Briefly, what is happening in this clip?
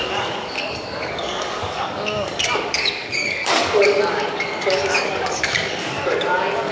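Badminton doubles rally in a large reverberant gym hall: sharp cracks of rackets striking the shuttlecock.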